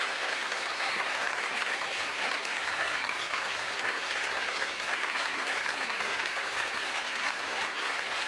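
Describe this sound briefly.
Theatre audience applauding steadily, a sustained ovation of many people clapping at once.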